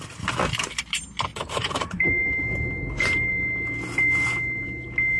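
Keys jangling and clicking, then a car's warning chime dinging about once a second, each ding a single high tone that starts sharply and fades.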